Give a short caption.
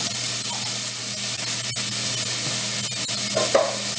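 Diced vegetables sizzling steadily in hot oil in a stainless saucepan on an induction hob, sweating off their moisture.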